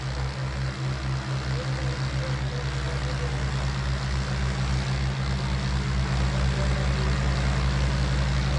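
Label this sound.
tractor engine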